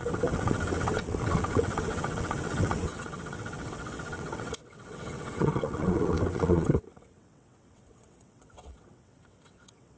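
Underwater sound in a flowing river: a loud hiss and crackle of turbulent water and bubbles. It cuts off sharply about six and a half seconds in, leaving a faint hiss with scattered small ticks.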